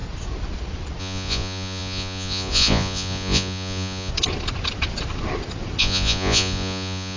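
Light clicks and clinks of small metal jigsaw parts being handled and set down, several separate clicks, the sharpest about four and a half seconds in, over near silence.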